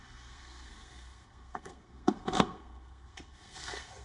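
A few sharp clicks and knocks about two seconds in, from the ignition key on a Yamaha ATV being handled and turned, over a faint low hum; no engine runs.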